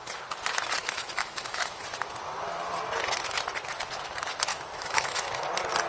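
Close handling noise of a crinkly packet rustling and crackling in gloved hands, with irregular small clicks, played at double speed.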